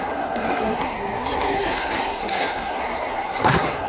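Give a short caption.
1/10-scale RC crawler's electric motor and gears whining, rising and falling in pitch as it crawls under load.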